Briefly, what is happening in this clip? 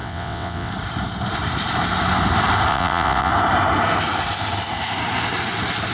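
Road traffic on wet pavement: a steady rumble with tyre hiss.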